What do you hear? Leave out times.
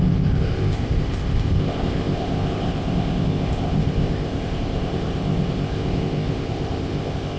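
Mercedes-Benz Citaro C2 LE city bus's diesel engine and Voith automatic gearbox running as the bus drives, heard from inside the passenger cabin. The drone steps up and down in pitch several times.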